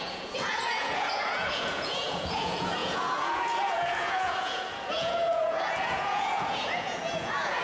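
Basketball bouncing on a gym floor as players dribble and run the play, with players and spectators shouting, all echoing in a large hall.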